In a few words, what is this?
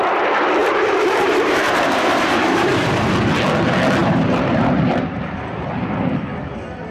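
jet engine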